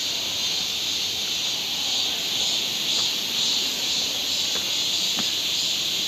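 A steady, high, hissing chorus of insects, with a few faint ticks in the second half.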